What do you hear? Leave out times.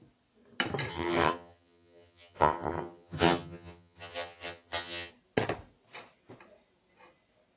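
Dishes and utensils clattering on a kitchen counter as food is plated: a short scrape.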